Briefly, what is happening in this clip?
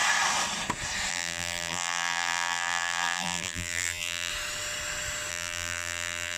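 Vacuum cleaner running, sucking rust debris out of a spark plug well. It is a steady rushing whine that rises and falls in loudness several times.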